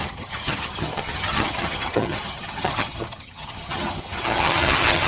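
Plastic wrapping rustling and crinkling with scattered light clicks and taps as a silicone pastry mat is pulled out and unrolled by hand.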